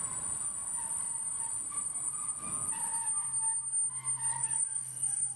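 Freight train wagons rolling past close by, with wheels squealing in a wavering tone. In the second half there are a few sharp clicks as the wheels cross rail joints. A thin, steady high tone sits over it all.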